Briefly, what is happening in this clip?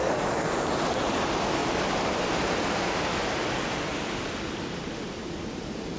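Ocean surf washing onto the beach.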